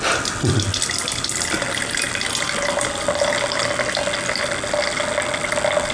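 Red wine pouring steadily from a bottle through a pour-spout aerator into a stemless wine glass, a continuous splashing trickle; about halfway through, a steady ringing tone from the filling glass comes in.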